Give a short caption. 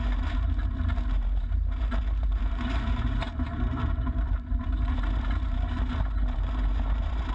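Mitsubishi Lancer Evolution IX rally car at speed on a gravel stage, heard from inside the cabin: its turbocharged four-cylinder engine running under load over a loud, steady low rumble of tyres and gravel against the car.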